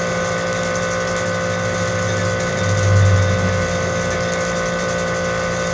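Steady electrical hum with a faint hiss from the running high-voltage ion engine setup, with a brief low swell about two and a half seconds in.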